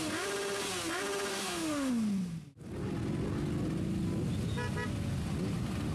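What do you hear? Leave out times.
A crowd of motorcycle engines idling and being revved together, their pitches rising and falling over a steady rumble.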